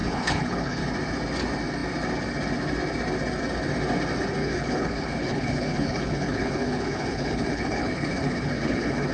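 Force 110 mini excavator's engine idling steadily, with two short clicks about a second and one and a half seconds in.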